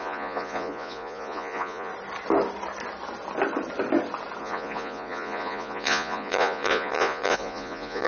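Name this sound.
pot and utensils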